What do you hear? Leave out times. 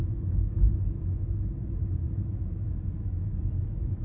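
Cabin rumble of a moving Ford Aspire car on paved road: a steady low drone of engine and tyres.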